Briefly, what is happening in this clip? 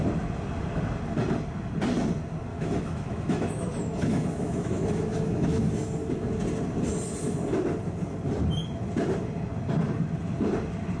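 KiHa 185 diesel railcar running on the line, heard from the cab.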